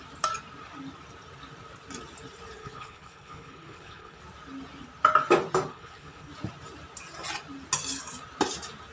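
A metal spoon clinking and scraping against a small stainless steel dish and pan in several short bursts, loudest about halfway through and again near the end, over a faint steady hiss from the stove and pan.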